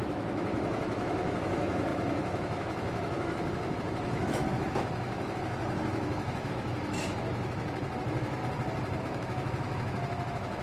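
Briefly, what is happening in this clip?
Small petrol engines of rental go-karts idling steadily in the pit lane, a continuous mechanical hum.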